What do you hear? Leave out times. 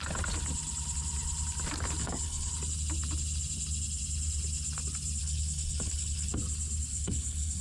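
Steady high-pitched insect chorus, with a few light clicks and knocks of fishing tackle being handled in a kayak.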